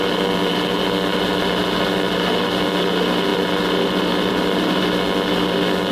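Steady electrical mains hum with a constant hiss behind it, from the powered-up tube radio and bench test equipment.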